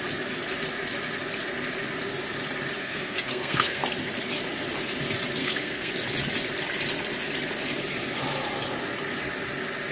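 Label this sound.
water tap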